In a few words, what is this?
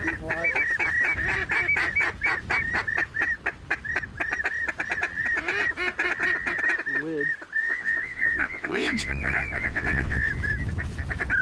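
goose call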